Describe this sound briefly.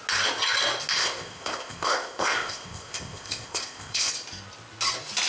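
A metal spoon scraping and clinking against a metal wok as cooked clam meat is scooped out, in a series of short scrapes.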